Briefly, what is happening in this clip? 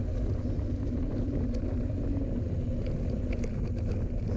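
Wind rushing over a bike-mounted action camera's microphone and mountain bike tyres rolling fast down a leaf-covered dirt trail: a loud, steady rumble with a steady hum under it and occasional knocks from bumps.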